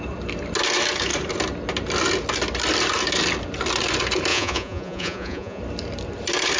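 Small ice cubes clattering and rattling against a plastic ice scoop and the plastic basket of a countertop ice maker as they are scooped out. The rattling starts suddenly about a second in, goes on in bursts for a few seconds, and comes back once near the end.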